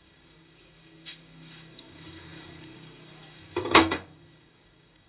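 Hollow steel motorcycle fuel tank being handled and turned over, giving one loud clunk about four seconds in as it knocks against the work table, with lighter handling noises before it.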